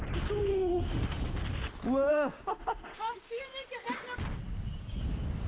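Wind buffeting and rumble on an action camera's microphone during a fast mountain-bike run down a rough trail. A person yells twice in the middle.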